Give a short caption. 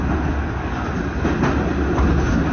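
Subway train of 1989 Kawasaki R68A cars running along the track, heard from inside a car.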